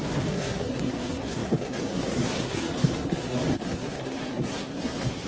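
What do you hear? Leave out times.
Strong onshore hurricane winds driving heavy rain: a steady, dense rush of wind and rain.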